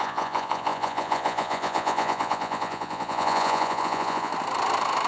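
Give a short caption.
Small vintage tractor's engine running with an even beat of firing strokes.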